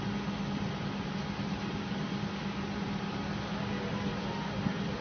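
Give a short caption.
A large engine running steadily: a constant low hum under a rushing noise, with no change in pitch.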